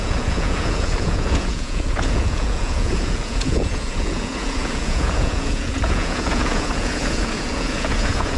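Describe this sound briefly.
Mountain bike descending a trail at speed, heard from a camera on the rider: wind rushing over the microphone with the tyres and bike rumbling and knocking over the rough ground.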